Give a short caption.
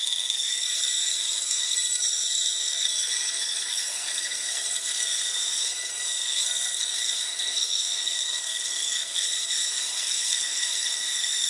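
Bandsaw running with a steady high whine, its blade cutting a curve through a thick laminated wood blank.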